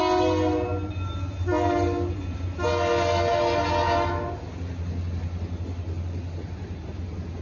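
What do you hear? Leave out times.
Indiana Rail Road diesel freight locomotive approaching and passing with its engine running, horn sounding four blasts (long, long, short, long), the grade-crossing signal.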